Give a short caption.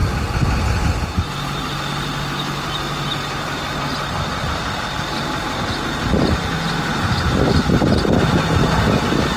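A diesel engine idling steadily.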